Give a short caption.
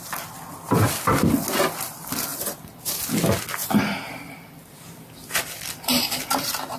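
Plastic cling film rustling and crinkling under hands as cake slices are pressed into a film-lined loaf mould. There are a few short sharp knocks in among the rustling.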